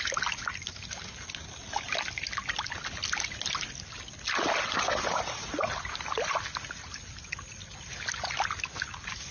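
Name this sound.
water splashing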